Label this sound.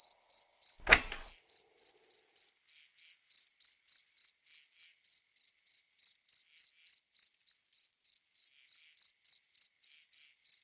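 cricket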